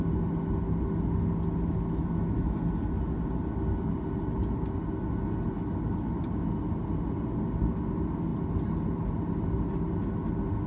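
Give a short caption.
Cabin noise inside a Boeing 737-900 taxiing, its CFM56-7B engines at idle: a steady rushing noise with a low hum.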